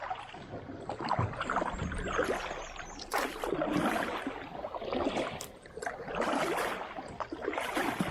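Double-bladed kayak paddle stroking through river water, each blade dip splashing, in a series of strokes about every one to two seconds that grow quieter near the end.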